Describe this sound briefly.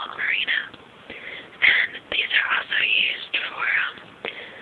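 A person whispering, faint and breathy, in short phrases throughout, with scattered small clicks.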